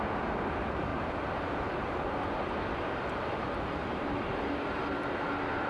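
Airbus A330-200's twin jet engines at takeoff power: a steady, broad rush of engine noise as the airliner rolls down the runway and rotates. A faint steady hum joins in about four seconds in.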